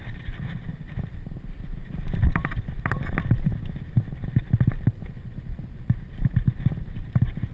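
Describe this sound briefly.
Mountain bike rattling over a bumpy dirt trail: irregular sharp knocks and clatters from the bike and its handlebar-mounted camera over a low rumble of the tyres.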